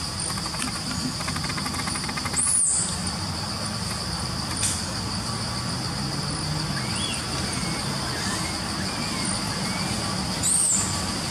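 Steady high-pitched drone of insects in the forest. Two short, high, arching calls, about two and a half seconds in and again near the end, are the loudest sounds, with a few faint chirps in between.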